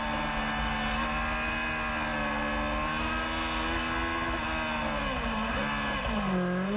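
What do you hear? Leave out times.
Racing motorcycle engine on board the bike.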